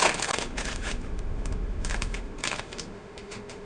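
Trading-card pack wrapper crinkling and tearing as the pack is ripped open. The crackles are loudest at first and thin out.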